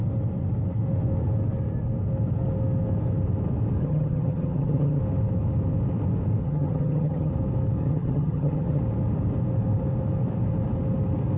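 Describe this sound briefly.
Airbus A320 jet engines running at climb power, heard inside the passenger cabin as the aircraft climbs after takeoff: a loud, steady, deep rumble with a steady hum through it.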